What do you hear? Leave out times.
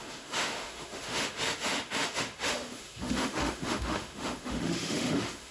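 A sponge being squeezed and kneaded by rubber-gloved hands in deep suds, giving irregular wet squelches and sloshes. The squeezes come in uneven bursts.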